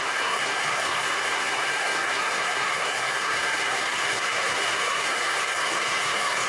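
Model Stirling Single steam locomotive running fast on compressed air in place of steam: a steady rush of rapid exhaust and motion noise that grows slightly louder partway through.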